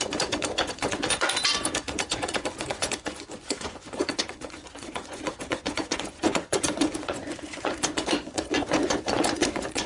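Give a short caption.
Rapid metallic clicking and clattering of hand tools and steel parts while the handlebar, speedometer and front fork of a Riga 12 moped are unbolted. It comes in bursts.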